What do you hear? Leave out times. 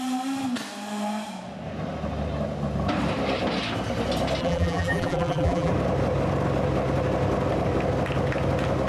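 Citroën C2 rally car's engine revving hard as it passes at speed, the pitch climbing and dropping through gear changes and lifts, in several clips joined together.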